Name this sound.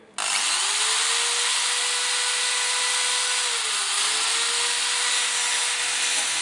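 electric drill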